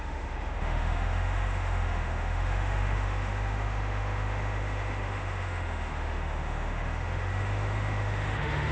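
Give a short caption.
The engine of a homemade open-frame logging truck, loaded with logs, running steadily as it crawls along a muddy forest track.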